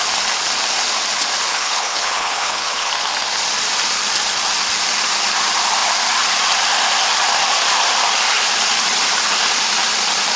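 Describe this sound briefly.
Ride-on live steam miniature locomotive on the move.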